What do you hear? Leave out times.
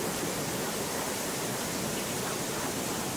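Steady rushing noise, like surf or falling water, with no words to be heard: the masking sound bed of a subliminal audio track, under which affirmations are hidden.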